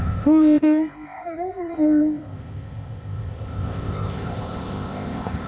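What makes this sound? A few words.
diesel train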